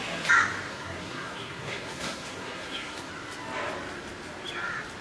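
Short harsh animal calls: one louder call about half a second in, then a few fainter ones near the end.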